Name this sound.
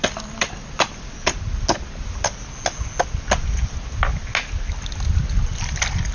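sea urchin shell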